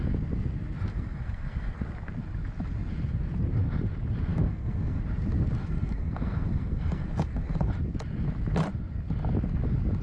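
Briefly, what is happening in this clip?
Wind buffeting the microphone of a mountain-bike-mounted action camera, over the rumble of knobbly tyres rolling on a dry, rocky dirt trail. Sharp knocks and rattles from the bike as it hits bumps and rocks, a few of them standing out.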